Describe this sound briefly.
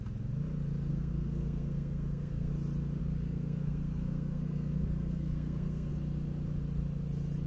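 Motorcycle engine running steadily at road speed.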